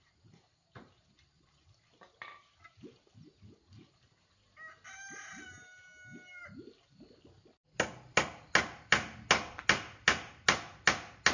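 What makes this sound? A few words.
hammer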